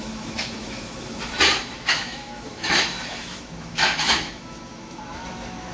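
Metal cutlery clinking against oyster shells and a metal serving platter: about half a dozen sharp clinks, the loudest a little after a second in, over a steady low background hum.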